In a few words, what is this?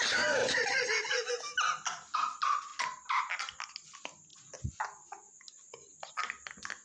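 laughter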